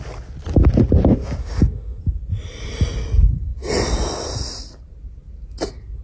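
A quick run of loud, low knocks and thumps about a second in, then two breathy sniffs or exhalations from a person close to the microphone, the second louder.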